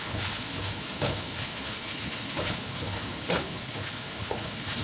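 Stir-frying in a nonstick wok: a steady sizzle and hiss, with the spatula scraping and knocking against the pan every second or so. The sharpest knock comes about three and a half seconds in.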